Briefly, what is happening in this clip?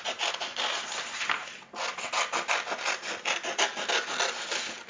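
Scissors snipping through a sheet of coloured card, a quick, uneven run of small crisp cuts with the card rustling as it is turned.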